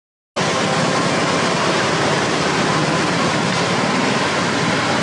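Steady, even rushing noise, with no calls or distinct events in it, after a brief dropout to silence right at the start.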